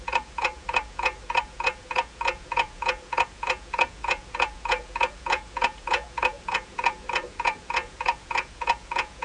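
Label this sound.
ticking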